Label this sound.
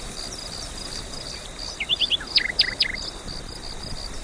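birds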